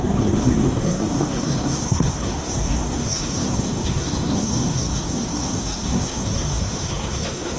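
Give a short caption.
Crickets chirping in a fast, steady, unbroken trill, with a few sharp clicks scattered through.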